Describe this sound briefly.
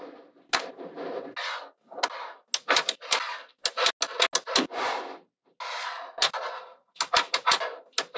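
Small neodymium magnetic balls clicking as they snap onto one another, in quick irregular runs of sharp clicks. Softer rattling of balls shifting against each other fills the gaps between the runs.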